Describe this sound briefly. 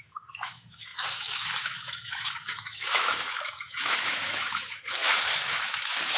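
Water sloshing and splashing in irregular bursts, over a steady high-pitched whine.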